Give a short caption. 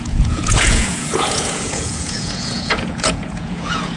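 Spinning reel being cranked to retrieve a lure.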